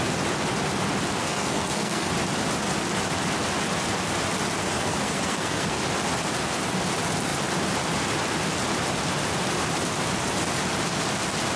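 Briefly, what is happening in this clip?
Steady rain falling on open water, an even, unbroken patter of drops.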